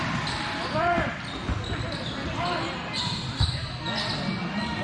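Volleyball gym ambience: repeated thuds of balls being hit and bouncing, with short sneaker squeaks on the hardwood floor and voices calling out, all echoing in a large hall.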